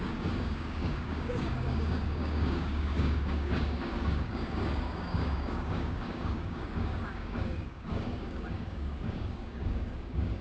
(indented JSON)
{
  "title": "erkrath, kleine trommelgruppe, taxifahrer karneval - erkrath, kreuz strasse, karneval",
  "date": "2008-04-18 13:39:00",
  "description": "kleine trommelgruppe, taxifahrer karneval\nproject: :resonanzen - neanderland soundmap nrw: social ambiences/ listen to the people - in & outdoor nearfield recordings",
  "latitude": "51.22",
  "longitude": "6.91",
  "altitude": "57",
  "timezone": "Europe/Berlin"
}